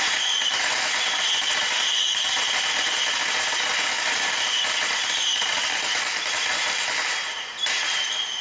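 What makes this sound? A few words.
fireworks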